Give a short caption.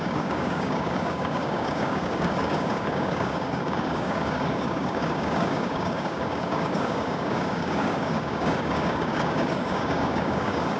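Steady wind rush on the microphone of a motorcycle riding at road speed, with the Honda CB1100RS's air-cooled inline-four engine running steadily underneath.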